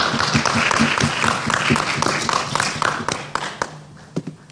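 A small group applauding with hand claps, about four claps a second, dying away near the end.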